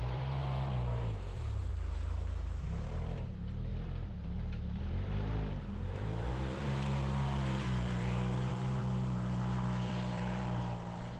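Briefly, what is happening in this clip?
Side-by-side (SSV) off-road vehicle engines revving hard, the pitch climbing, holding and dropping back several times.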